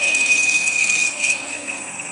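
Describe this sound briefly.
Warco 280V metal lathe running.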